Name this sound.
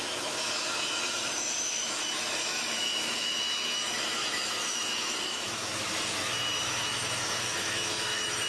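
circular saw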